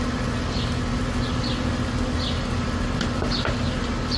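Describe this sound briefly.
Steady hum of a Blackstone griddle's propane burners, with faint sizzling from the buttered cooktop as pancake batter is poured on and faint short high chirps recurring throughout.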